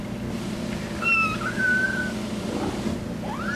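Young kittens mewing: a few short, high-pitched mews, the last one rising in pitch near the end.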